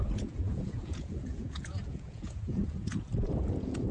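Low rumbling noise of wind and clothing rubbing on a chest-worn microphone while walking, with a few faint clicks scattered through it.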